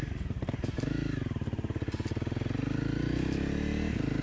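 Dirt bike engine, just started, running as the bike pulls away and picks up speed, with a short break in its note about four seconds in.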